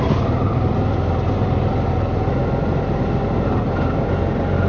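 Auto rickshaw running along the road: a steady engine and road drone, heavy in the low end, that cuts off abruptly at the end.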